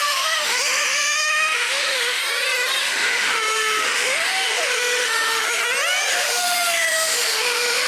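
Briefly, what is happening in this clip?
Several 1/8-scale nitro on-road RC race cars' small two-stroke glow engines running hard, their high-pitched whine rising and falling over and over as they accelerate and lift through the corners. Several engines overlap at different pitches.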